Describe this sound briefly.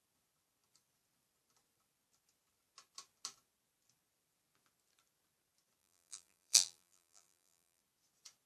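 Light clicks and clatter from handling a metal drive caddy tray with a 2.5-inch SSD fitted in it, small tools set down.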